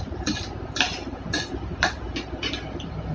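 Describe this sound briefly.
Eating sounds: a spoon clicking and scraping on a plate while rice is scooped up and eaten, and mouth sounds of chewing.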